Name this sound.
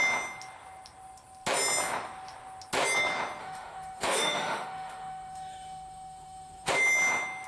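pistol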